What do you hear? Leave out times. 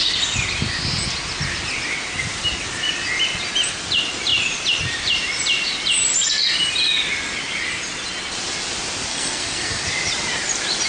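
Outdoor ambience of small birds singing and calling.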